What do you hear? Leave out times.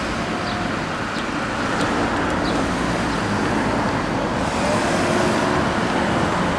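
1990 Yamaha SRX400's single-cylinder four-stroke engine running through a very long exhaust. It idles with an even pulse.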